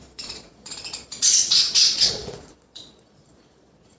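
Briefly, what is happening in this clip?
A flock of budgerigars chirping and chattering in short bursts.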